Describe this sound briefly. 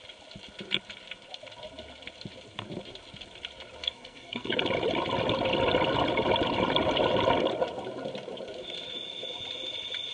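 Scuba diver breathing through a regulator, heard underwater.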